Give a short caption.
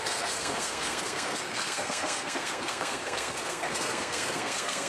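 Passenger coaches of a train rolling past close by: steel wheels clicking over the rail joints amid the steady noise of wheels on track.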